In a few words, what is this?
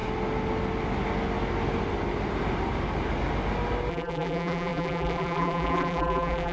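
diesel locomotive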